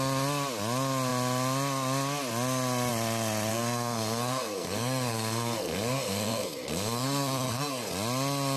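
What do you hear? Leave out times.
Stihl MS 382 two-stroke chainsaw cutting into a mahogany trunk at full throttle.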